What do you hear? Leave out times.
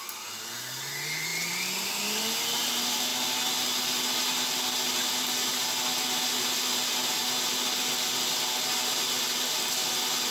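Electric stand mixer whisking eggs and sugar in a stainless steel bowl.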